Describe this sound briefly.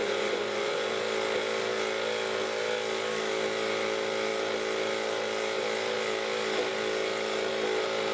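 Cordless 12-volt DeWalt impact driver hammering steadily without pause as it struggles to drive a large screw into a 4x4.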